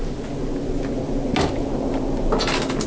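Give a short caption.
Travel trailer's folding metal entry steps being lifted and folded up into the doorway: several short bursts of metal sliding and scraping, with a couple of sharp clanks.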